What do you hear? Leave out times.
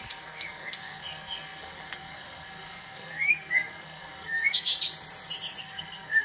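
Caged songbirds singing: a run of short whistled notes and chirps, some rising and some falling in pitch.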